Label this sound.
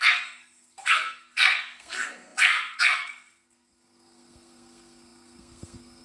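dog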